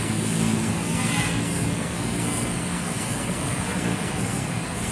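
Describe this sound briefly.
A motor vehicle engine running steadily: a low hum whose pitch shifts slightly now and then.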